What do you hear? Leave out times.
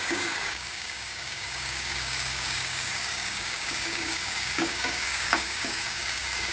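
Diced potatoes sizzling in oil in a nonstick pan while a steel ladle stirs them, with scattered clicks of the ladle against the pan.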